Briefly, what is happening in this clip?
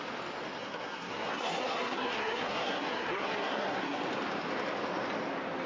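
Volvo EC300 excavator tipping demolition rubble from its bucket into a dump truck's steel body.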